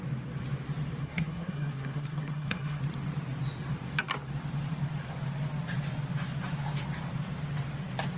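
Steady low mechanical hum, with scattered light clinks and knocks over it.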